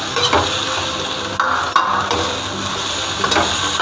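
Spatula scraping and knocking against a steel wok as bamboo shoots and sardines are stir-fried, over a steady sizzle. The strokes come irregularly, roughly one every second.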